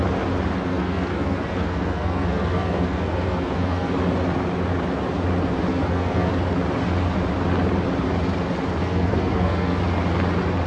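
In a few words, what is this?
helicopter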